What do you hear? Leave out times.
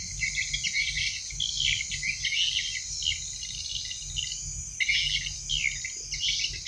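A chorus of night insects, crickets, chirping in high, rapid, overlapping trills, over a steady low hum.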